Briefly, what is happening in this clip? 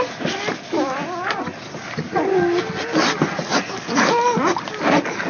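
Newfoundland dog whimpering: a few short, high, wavering whines.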